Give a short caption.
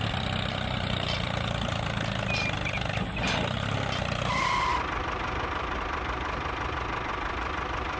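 Engine running steadily, as of a small tractor.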